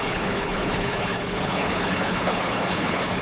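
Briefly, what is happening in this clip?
A large fire burning through a building under construction: a steady loud noise with a low steady hum underneath.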